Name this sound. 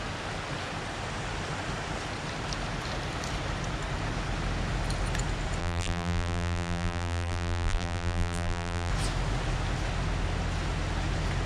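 outboard motor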